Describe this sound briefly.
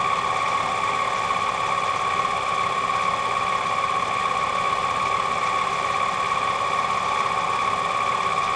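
Mini lathe running at a steady speed with a steady whine, turning a cue tip while a pivoting tip-shaper cutter is swung across it to shape the tip.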